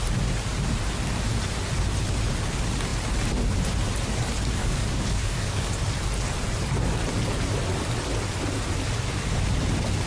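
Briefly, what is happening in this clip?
Heavy rain falling steadily, a dense hiss of drops.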